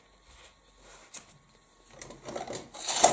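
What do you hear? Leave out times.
Folded cardstock rubbed and pressed flat by hand on a cutting mat: faint paper rubbing.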